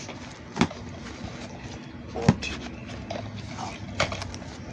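Handling a padded mailer envelope: low rustling with three sharp clicks or taps, about a second and a half apart.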